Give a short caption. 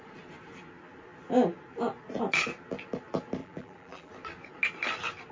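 A person's mouth noises voicing pretend eating: a couple of short grunts.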